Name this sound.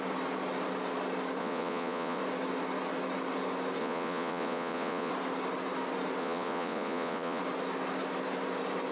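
factory machinery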